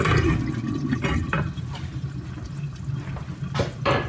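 A stainless-steel pot lid clinks as it is set onto the pot just after the start. The stew then simmers under the lid, with a few faint ticks and a louder knock near the end.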